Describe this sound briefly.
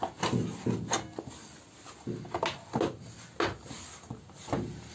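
Housing cover of an Einhell scroll saw being handled and pressed into place over the saw's arm: a run of irregular clicks and knocks.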